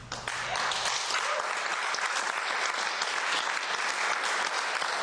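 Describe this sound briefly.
Audience applauding: a couple of single claps.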